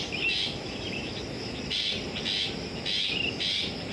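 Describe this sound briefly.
Long-tailed shrike (pentet) calling.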